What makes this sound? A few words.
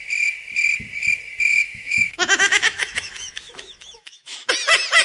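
cricket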